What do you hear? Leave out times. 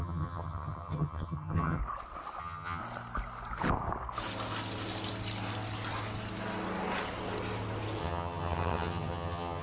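Water heard from underwater as a Labrador retriever dives in a swimming pool: muffled splashing, gurgling and bubbling, with sudden louder surges.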